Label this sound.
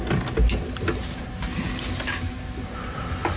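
cordless drill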